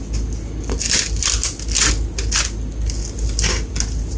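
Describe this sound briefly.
A metal spoon spreading butter across dry toast: a run of short, irregular scratchy scrapes over the bread.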